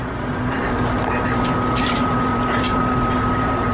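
White sauce being scraped out of a saucepan with a fork and poured over tortillas in a glass baking dish: faint plops of the sauce and a few soft clicks of the fork on the pan, over a steady hum.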